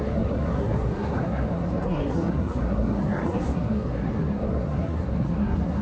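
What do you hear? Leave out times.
CTA 2600-series rapid transit car running along the track, heard from inside the car: a steady low rumble of wheels and traction motors that does not let up, with faint scattered clicks and rattles.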